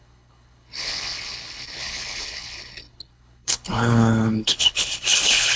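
Soft hiss on the microphone, with a few sharp clicks and a brief low 'uh' from a man's voice about three and a half seconds in. A steady hiss follows it.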